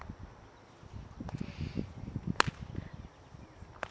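A single sharp whip crack about two and a half seconds in, after a faint rustle of the whip being swung.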